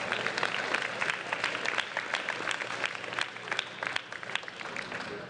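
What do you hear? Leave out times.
Crowd applauding.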